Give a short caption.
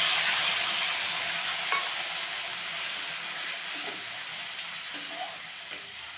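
Wet ground masala paste poured into hot mustard oil in an iron kadhai, hitting with a sudden loud sizzle that slowly dies down as the paste fries. A metal spatula stirs and scrapes the pan.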